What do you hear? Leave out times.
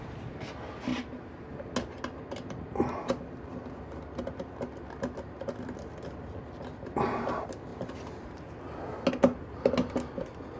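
A hand screwdriver working screws in a wall-fan mounting bracket: many small, irregular clicks and taps, with a few brief louder scraping noises.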